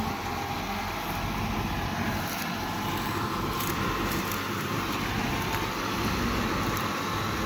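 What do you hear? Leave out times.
A New Holland 3630 tractor's diesel engine runs steadily under load. It is driving a tractor-drawn straw reaper, and the reaper's machinery is running along with it.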